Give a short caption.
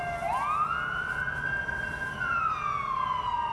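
Emergency vehicle siren wailing: the pitch rises quickly, holds.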